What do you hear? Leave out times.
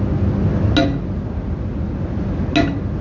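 Hammer blows ringing on the top of a steel bar held upright in a hole in the steel rig floor.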